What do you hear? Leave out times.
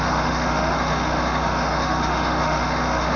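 Stick-welding arc burning steadily over the running engine of a Hobart Champion Elite engine-driven welder under welding load.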